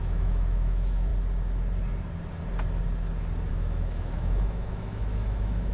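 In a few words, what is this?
truck engine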